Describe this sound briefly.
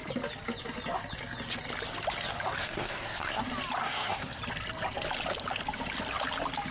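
Water splashing and sloshing in an aluminium basin as large fish are washed and rubbed by hand.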